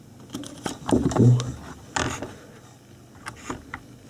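Multimeter test-probe tips clicking and scraping against component legs and solder joints on a small circuit board, several short sharp clicks, the sharpest about two seconds in. A brief murmur of a voice about a second in.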